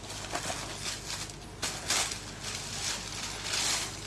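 Cloth and a plastic packet rustling softly as a folded suit is picked up and unfolded, with a few light brushes about two seconds in over a faint steady hum.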